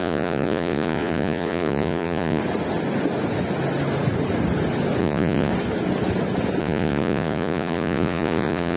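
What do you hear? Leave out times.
Swift, shallow river water rushing steadily over rocks, a constant loud wash of noise.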